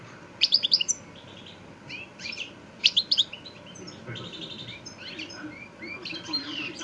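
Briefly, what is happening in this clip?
European goldfinch singing.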